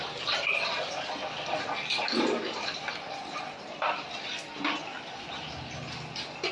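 Water running and splashing steadily while an electric water heater's tank fills at low supply pressure, with a few short knocks.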